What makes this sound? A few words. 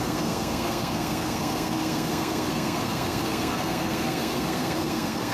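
backhoe loader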